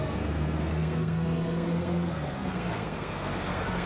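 Double-decker bus driving past at low speed, its engine giving a steady drone over road and street traffic noise.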